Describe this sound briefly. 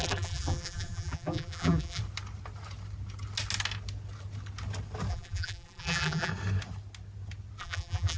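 Young dwarf hamsters scurrying and scratching in wood-shaving bedding: faint rustling and small clicks.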